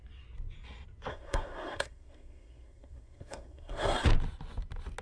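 Handling noise from a camera being moved and set in place: scattered knocks and rubbing against the device, with one louder scraping rush about three-quarters of the way through.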